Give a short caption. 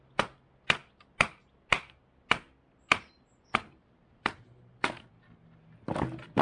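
A large fixed-blade knife chopping into a length of wood held against a post.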